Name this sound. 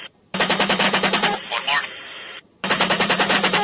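helicopter cannon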